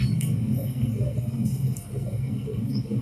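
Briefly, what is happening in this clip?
Paper rustling as a book's pages are handled close to a handheld microphone.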